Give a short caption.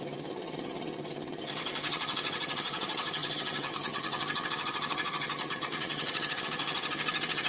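Construction-site machinery.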